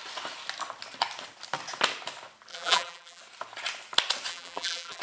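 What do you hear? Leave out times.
Hands pulling Nerf foam darts out of their packaging: irregular rustling, crinkling and small clicks.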